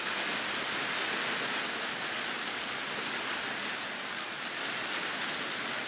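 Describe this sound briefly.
Steady hiss of a heavy downpour in a storm.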